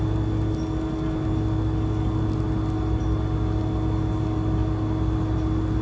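Steady background hum with a faint high whine, unchanging throughout; the spatula gliding over the soft cream makes no sound that stands out.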